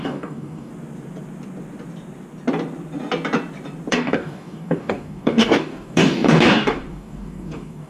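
Steel bracket plates clinking and knocking against each other and the steel bench as they are handled and fitted together. The clicks come in clusters, busier from about two and a half seconds in, with the loudest clatter about six and a half seconds in.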